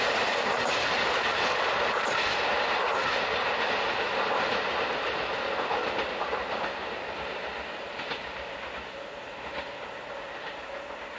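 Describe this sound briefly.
KiHa 185 series diesel railcars passing at speed, their wheels clicking over the rail joints.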